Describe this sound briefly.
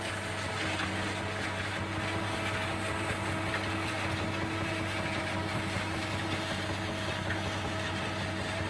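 Vintage tractor engines running steadily under load while a tractor-drawn forage harvester chops maize and blows it into a trailer: a continuous engine drone with several steady tones mixed with the hiss of the chopper.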